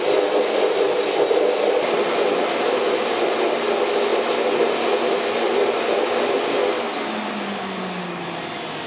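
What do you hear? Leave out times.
Electric kitchen-appliance motors of a hand-mixer and blender drum machine running together in a loud, dense whir.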